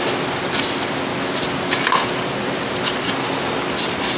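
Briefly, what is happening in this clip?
Copy paper being folded and creased by hand.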